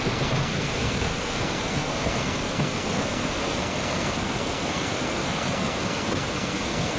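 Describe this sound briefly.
Water gushing steadily from a water tank's spout into a steam locomotive's tender as the engine takes on water.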